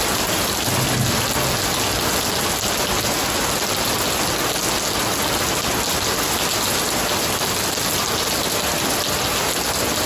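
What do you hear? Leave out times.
Heavy rain falling steadily on a flooded tiled patio and garden foliage: an even hiss with dense patter of drops hitting standing water.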